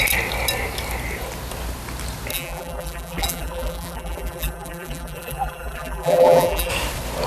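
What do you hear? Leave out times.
People slurping and chewing spicy instant jjamppong noodles, with chopsticks and tongs clicking against metal plates and the pot.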